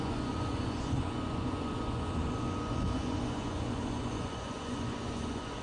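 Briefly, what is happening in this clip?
Steady drone of a crane's diesel engine holding an engine note while the generator enclosure is lifted on its slings.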